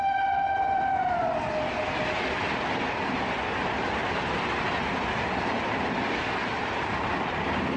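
Gatimaan Express passing at about 160 km/h. Its locomotive's steady horn drops in pitch as it goes by, about one and a half seconds in, and then stops. The rest is the loud rush of the coaches passing at high speed.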